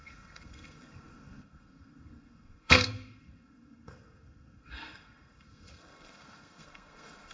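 A bow shot: one sharp, loud snap of the released bowstring about two and a half seconds in, with a short ringing tail. A second, fainter sound follows about two seconds later.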